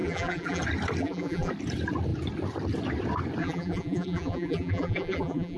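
Seawater lapping and sloshing in a steady wash, with scattered small drips and splashes.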